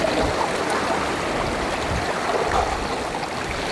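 Sea washing against rocks at the shoreline: a steady, fairly quiet wash of water, with a few faint low knocks.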